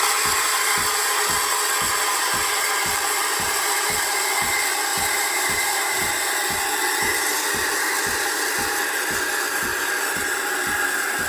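Gastroback espresso machine's steam wand blowing steam into a jug of water and vinegar to clean the wand: a steady hiss, with the machine's pump chugging in low pulses about three times a second.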